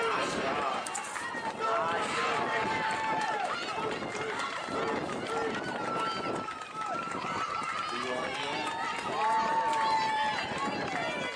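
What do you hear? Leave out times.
Many voices from softball players and spectators shouting and cheering over one another, with several long held yells.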